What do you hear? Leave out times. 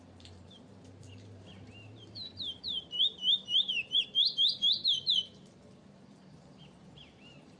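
A caged male chestnut-bellied seed-finch (Trinidad 'bullfinch') singing.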